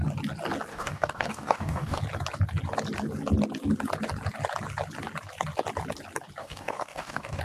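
Light rain dripping and pattering onto citrus leaves close by: a dense, irregular scatter of drop ticks over a soft hiss, with a low background rumble that fades about halfway through.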